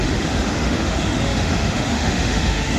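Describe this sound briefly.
Long mixed freight train of tank cars, boxcars and covered hoppers rolling past, its wheels running on the rails in a steady, even rumble.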